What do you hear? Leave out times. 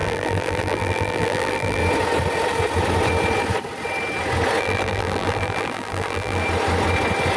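Kawasaki ZZ-R400's inline-four engine idling steadily.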